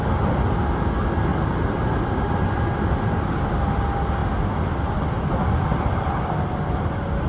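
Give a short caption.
Running noise of a Hankyu Kobe Line electric commuter train heard inside the front car: a steady rumble of wheels on rail with a faint steady whine.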